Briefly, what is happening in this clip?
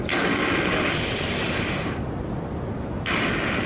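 Two humpback whale blows: loud rushing exhalations.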